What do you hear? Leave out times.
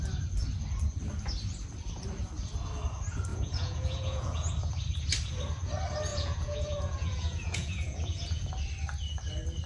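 Scattered bird chirps over a low, steady rumble, with a few faint clicks.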